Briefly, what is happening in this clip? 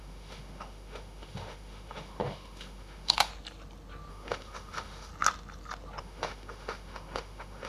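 Close-miked chewing and crunching of fried salted fish with rice: irregular crisp crunches and mouth clicks.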